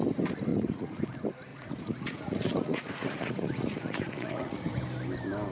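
Indistinct voices talking in the background, with wind on the microphone and a low steady hum.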